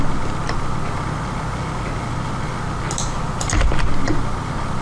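A few scattered clicks of a computer keyboard and mouse, the loudest a little under four seconds in.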